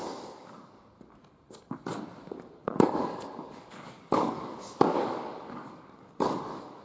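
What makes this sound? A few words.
tennis ball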